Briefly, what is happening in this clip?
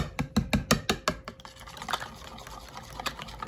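Wire whisk beating eggs and milk in a baking dish.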